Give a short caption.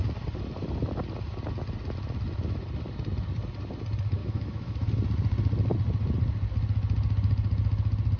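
Engine of a moving vehicle running steadily with a low hum, heard from on board.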